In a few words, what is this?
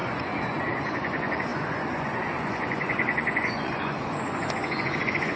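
ambient noise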